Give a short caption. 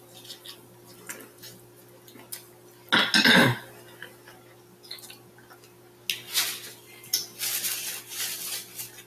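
Close-miked eating sounds: chewing corn on the cob and handling wet food.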